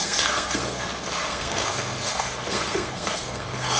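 Yogurt-and-spice masala bubbling and sizzling in a pan as it roasts, with stirring and a brief louder spoon-on-pan sound near the end.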